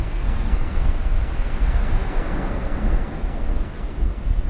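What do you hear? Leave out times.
Sea waves breaking and washing on the beach, with wind buffeting the microphone as a heavy low rumble.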